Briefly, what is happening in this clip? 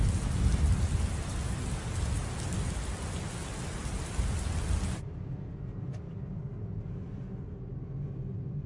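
Steady rain with rolling thunder.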